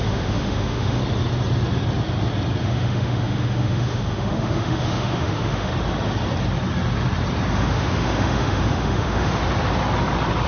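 Toyota Land Cruiser's V6 engine idling steadily, a constant low hum, with two short sharp clicks near the end.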